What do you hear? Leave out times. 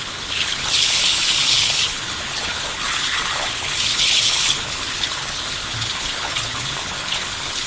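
Water running from a bathroom tap into a sink basin while hands are washed under the stream, the splash swelling and easing as the hands move.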